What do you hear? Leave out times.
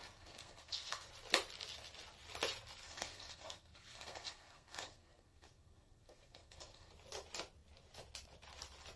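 Latex twisting balloons being handled and twisted by hand: irregular rubbing and crinkling strokes with a few sharper snaps.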